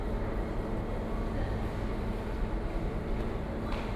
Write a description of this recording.
Walking in underground passage, From the square in front of the station to the area behind the station, Zoom H4n+ Soundman OKM II